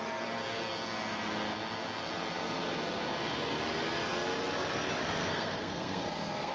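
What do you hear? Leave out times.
A stream of small 50 cc two-stroke mopeds and motorcycles riding past one after another, many buzzing engines overlapping. Their pitches rise and fall as individual machines pass and pull away.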